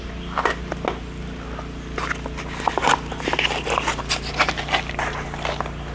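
Crinkling and crackling of a plastic oil pouch, a scattering of sharp clicks, as it is handled and squeezed to pour engine oil into a four-stroke brush cutter's oil filler.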